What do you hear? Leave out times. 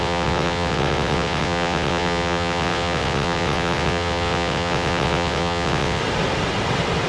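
High Force waterfall on the River Tees: the steady rush of falling water, growing slowly louder.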